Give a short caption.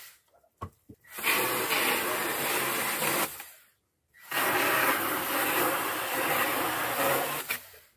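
Worx WG324E 20 V cordless pruning saw cutting through wood.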